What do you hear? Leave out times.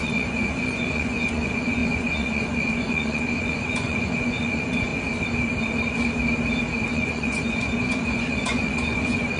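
Night insects chirring steadily at one high pitch, with a steady low hum beneath them.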